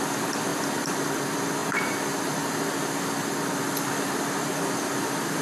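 Steady fan hum and hiss of room equipment, with a few faint clicks and one sharper click about two seconds in from the monitor's rotary navigation knob being turned and pressed.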